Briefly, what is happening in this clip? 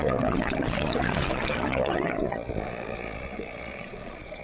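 Scuba regulator exhaust bubbles heard underwater.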